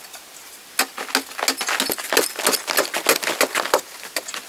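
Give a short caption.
A long-handled hoe striking and scraping dry sandy clay soil in quick repeated chops, with stretches of denser scraping as loose earth is dragged.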